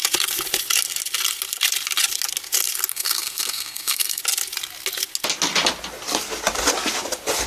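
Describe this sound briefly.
Cardboard box being opened by hand: its plastic packing straps are pulled off and the cardboard flaps are torn open.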